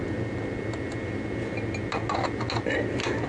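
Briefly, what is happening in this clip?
Irregular small metallic clicks and taps from a screw, bracket and hand tool being fitted on the choke housing of an Edelbrock carburetor. The clicks come in short clusters.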